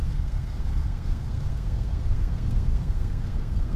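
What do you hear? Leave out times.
Low rumble of road and wind noise from a vehicle moving along a street.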